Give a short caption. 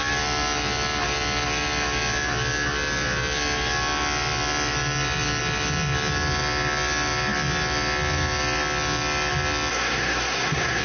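Electric dog-grooming clipper running with a steady buzzing hum while it is worked around a shih tzu's head.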